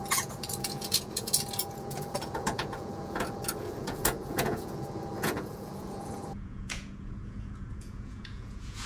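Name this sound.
metal parts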